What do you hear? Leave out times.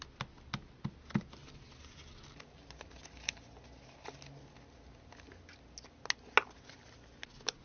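Paper crinkling and rustling with many small clicks and taps as a folded paper tri-hexaflexagon is handled and creased by hand.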